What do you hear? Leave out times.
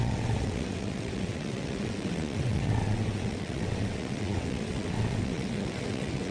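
Steady rushing of a mountain stream close by, with occasional low rumbles.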